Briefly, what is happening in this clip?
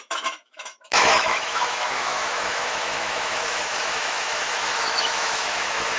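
A run of short, irregular scrapes and knocks of hands and tools working on a log.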